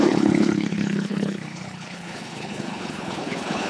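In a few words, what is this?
motorcycle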